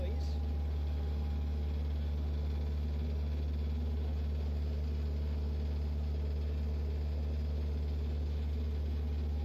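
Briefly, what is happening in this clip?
Narrowboat's inboard diesel engine running steadily under way, a loud, deep, even drone.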